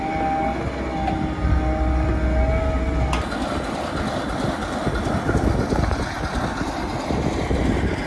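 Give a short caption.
Diesel engine running with a steady low hum, punctuated now and then by sharp metallic clanks.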